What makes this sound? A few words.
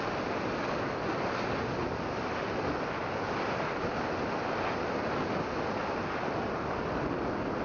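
wind noise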